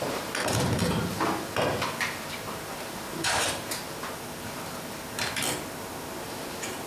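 Handling noise from a head-worn microphone being touched and adjusted: a few short scrapes and bumps, the loudest about three seconds in.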